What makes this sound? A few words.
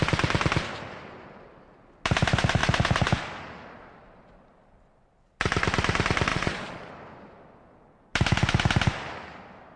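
machine gun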